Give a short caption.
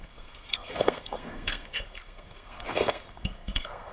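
A person chewing a mouthful of food eaten by hand, picked up close by a lapel microphone: irregular mouth clicks and smacks.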